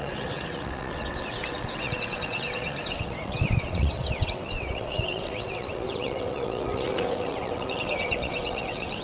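Several songbirds chirping and singing throughout over a steady low hiss, with a brief low rumble about three seconds in.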